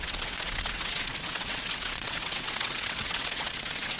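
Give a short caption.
Steady high hiss of snow falling, with faint fine ticking throughout.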